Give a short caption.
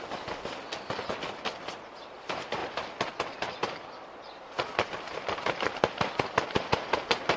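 Canvas tent fabric flapping and rattling in gusts of wind and rain.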